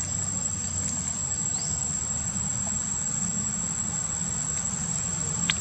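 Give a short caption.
A steady, high-pitched insect drone over a low background rumble.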